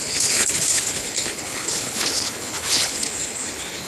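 Leaves and twigs rustling and crackling close to a phone microphone as someone pushes through dense undergrowth, in irregular sharp crackles bunched about half a second to one and a half seconds in.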